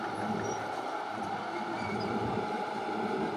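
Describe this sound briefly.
Heavy earthmoving machinery running steadily.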